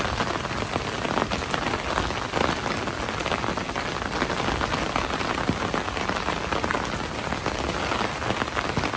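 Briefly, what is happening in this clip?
Steady rain falling, a dense even hiss full of small drop ticks.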